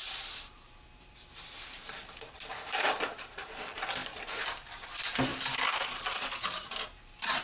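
A cardboard jigsaw puzzle box being handled and opened, with rustling, crinkling and light clicks, then cardboard puzzle pieces spilling out and clattering onto the table in the second half. A short hiss of noise at the very start.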